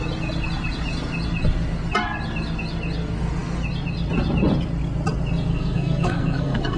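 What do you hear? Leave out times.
A few sharp clinks and knocks from handling cans of chicken broth at a pot of brine water, over a steady low hum. Small birds chirp repeatedly in the background throughout.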